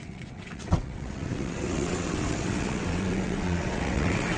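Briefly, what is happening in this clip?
A motor vehicle passing close by, heard from inside a stationary car.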